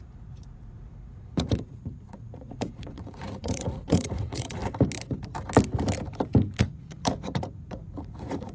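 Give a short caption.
Ratcheting screwdriver clicking in quick irregular runs as it backs out a crusty Torx screw on a license plate light fixture.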